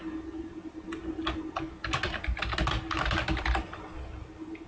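Typing on a computer keyboard: scattered keystrokes, then a quick run of them around the middle, over a faint steady hum.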